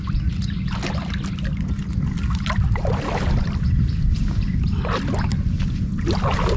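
Shallow pond water splashing and trickling in irregular bursts as a slatted cage fish trap is lifted out and a person wades through the water, with the heaviest splashing near the end.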